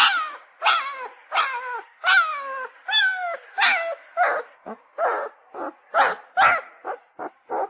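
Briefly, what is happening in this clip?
Puppy crying.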